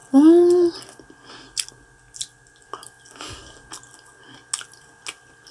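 A person chewing a mouthful of boiled, cubed potato: soft scattered clicks and smacks of the mouth. A brief hummed voice sound about half a second in is the loudest part.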